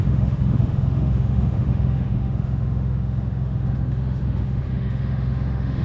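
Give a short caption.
A vehicle engine running steadily with a low hum.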